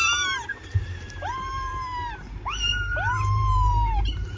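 Kittens meowing: a high mew at the start, then three more calls about a second in and around three seconds in, each rising and falling in pitch, the last one drawn out. The kittens are protesting at their mother cat.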